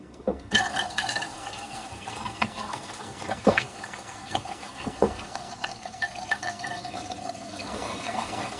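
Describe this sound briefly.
Water running from a kitchen sink faucet, with irregular sputters, as air is let out of the water heater and lines of a freshly de-winterized water system.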